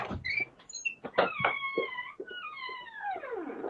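Drawn-out animal calls: a few short high chirps, then a pitched call that holds steady for about a second, then a longer one that glides steadily down in pitch.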